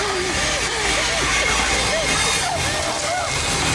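Horror film soundtrack: a steady low rumbling drone, with short, strained voice sounds rising and falling over it. It cuts in suddenly at the start.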